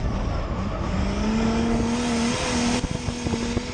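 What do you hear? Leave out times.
Drift car engine revving hard, its pitch climbing and dropping again and again as it slides through the course.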